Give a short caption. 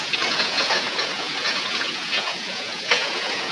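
Steady rushing outdoor noise with a few sharp clicks.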